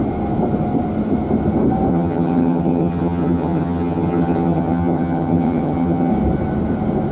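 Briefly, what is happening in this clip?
Steady low rumble of a passenger train carriage's wheels running on the track, heard from inside the carriage.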